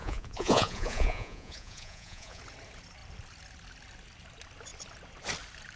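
A largemouth bass splashing as it is let go, about half a second in. Then a buzzbait blade sputtering faintly across the pond surface on the retrieve, with one sharp click near the end.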